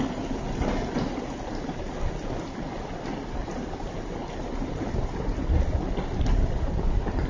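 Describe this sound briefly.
Heavy rain pouring onto pavement and parked cars, a dense steady hiss.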